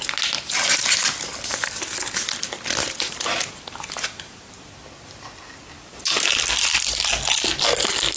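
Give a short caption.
Plastic garlic-sauce sachet crinkling and crackling in the fingers as it is handled, in scattered bursts of sharp crackles.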